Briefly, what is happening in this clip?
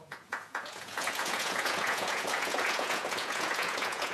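Audience applauding.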